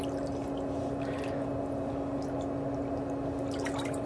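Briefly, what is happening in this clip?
A steady low hum with a faint hiss, with a few faint, scattered small ticks over it.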